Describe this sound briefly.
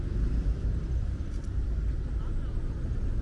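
City street ambience: road traffic running steadily past, with indistinct voices of people nearby. A continuous low rumble dominates throughout.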